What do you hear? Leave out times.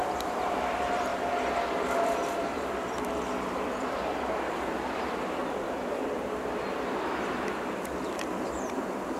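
Twin rear-mounted turbofan engines of a business jet during its landing rollout. A steady jet rumble runs under an engine whine that falls slowly in pitch as the engines spool down.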